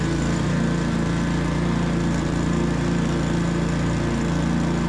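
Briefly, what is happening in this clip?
Commercial walk-behind lawn mower's engine running steadily as it cuts grass.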